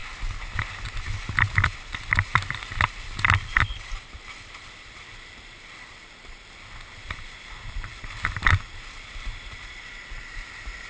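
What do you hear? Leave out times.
Snowboard sliding over wet, slushy snow: a steady swishing scrape with a low rumble underneath.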